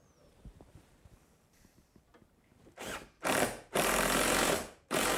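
Cordless impact driver driving a lag screw through the garage-door track into the wood frame. It runs in several short bursts over the second half, the longest about a second.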